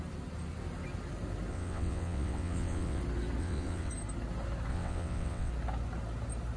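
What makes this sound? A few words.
diesel engine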